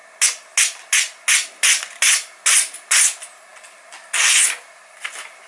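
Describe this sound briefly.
Kitchen knife slicing through glossy catalogue paper in a paper-cutting sharpness test. One long slice comes first.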